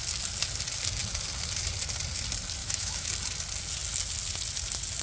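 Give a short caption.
Butter-filled whole flounder sizzling on a grill mat over a hot grill: a steady hiss dotted with fine crackles, over a low steady rumble.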